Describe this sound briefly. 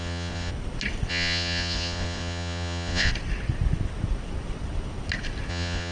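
Chunks of ice thrown onto a thin sheet of lake ice.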